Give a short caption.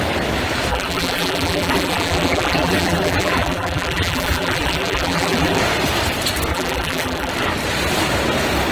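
Steady wash of small waves on a pebble shore, with wind buffeting the microphone.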